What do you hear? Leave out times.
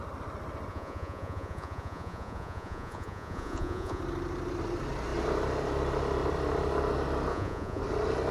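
Yamaha XMAX 125 scooter's single-cylinder engine running under way, its pitch rising and falling in several pulls of the throttle.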